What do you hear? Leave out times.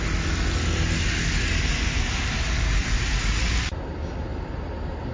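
City street traffic on a wet road: a steady hiss of tyres and engine rumble from passing vehicles.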